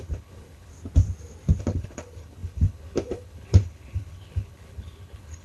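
Soft, irregular thumps and rustles of crocheted placemats being set down and smoothed flat by hand on a tabletop, about eight light knocks in all, the firmest near the start and about three seconds in.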